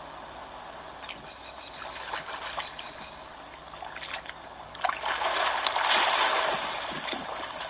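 Water splashing and sloshing as a crocodile thrashes and drags a water buffalo carcass through shallow floodwater: scattered splashes at first, then a long heavy burst of splashing about four and a half to six and a half seconds in. A steady hiss from the trail camera's audio runs underneath.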